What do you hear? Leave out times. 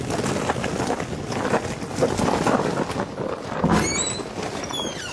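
Footsteps and ski gear being handled and carried, in an uneven shuffle of noise.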